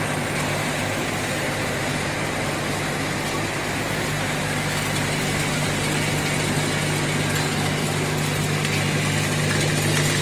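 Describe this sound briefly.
Karnavati Unik I rotary tablet compression machine running steadily: a constant motor hum with an even mechanical whirr and rattle over it.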